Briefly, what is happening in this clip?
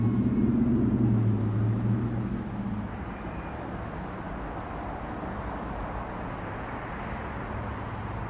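City street traffic.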